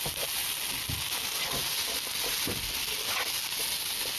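Spinach and dandelion flowers sizzling in a hot frying pan as they sauté down, with short scrapes and taps from being stirred around the pan.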